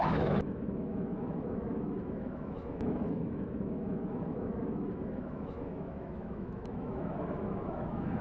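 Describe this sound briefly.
Boeing F/A-18D Hornet's twin General Electric F404 turbofans, a loud steady jet rumble heard from the ground, with voices in the background.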